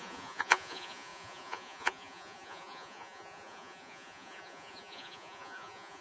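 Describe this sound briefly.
Wild birds chirping and calling in short, scattered notes over a faint steady tone.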